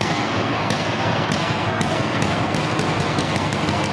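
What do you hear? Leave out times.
Large cheer-squad bass drum struck in single hard beats that quicken into a fast run, with a dense noisy wash filling the gaps.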